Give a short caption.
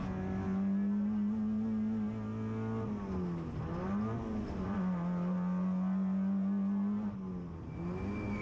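Citroën ZX rally car's four-cylinder engine heard from inside the cockpit, run hard at high revs on a stage, with its pitch dropping and rising again a few times at gear changes and lifts.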